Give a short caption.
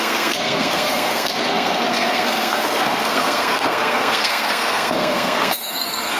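Anyang 16 kJ CNC fully hydraulic die forging hammer striking hot steel in the die again and again while drop-forging diagonal plier blanks, the blows set in a loud, steady din of machine noise.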